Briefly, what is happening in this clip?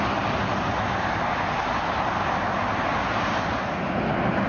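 Jet engines of landing airliners, heard as a loud steady noise.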